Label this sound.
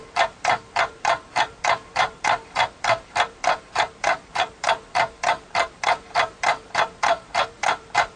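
ticking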